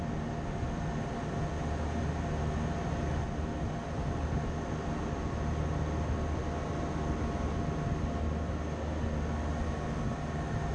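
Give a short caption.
Steady drone of running machinery: a strong low hum with several steady tones over a constant rushing noise, unchanging throughout.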